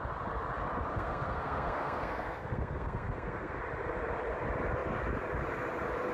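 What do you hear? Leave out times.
Strong wind buffeting the phone's microphone.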